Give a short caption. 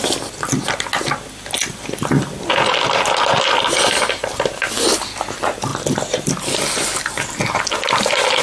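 A dog eating dry kibble from an anti-gulp slow-feeder bowl: irregular crunching and clicking as it bites the food out from between the bowl's raised knobs, with the bowl knocking and scraping. The eating comes in louder bouts several times.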